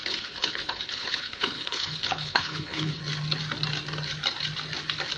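Wire whisk beating a thin oil-and-milk cake batter in a plastic bowl: fast, faint ticking and swishing of the wires against the bowl.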